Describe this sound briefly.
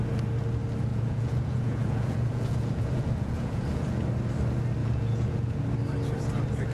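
A steady low motor hum, unbroken and even in level, with faint scattered sounds over it.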